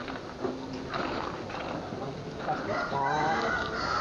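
A rooster crowing faintly, one wavering call lasting about a second, near the end.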